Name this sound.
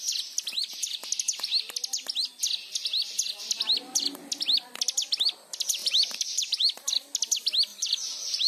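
prinia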